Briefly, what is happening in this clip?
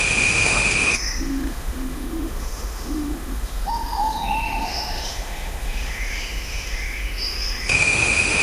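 Wild bird and insect ambience.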